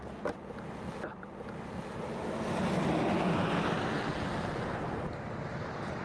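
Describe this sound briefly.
Strong storm wind buffeting the microphone.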